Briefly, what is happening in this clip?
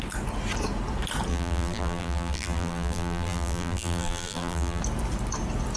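Close-miked chewing of a chargrilled chicken skewer, with many small wet mouth clicks and smacks and a few louder ones scattered through.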